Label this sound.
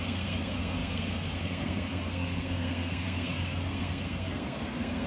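construction machinery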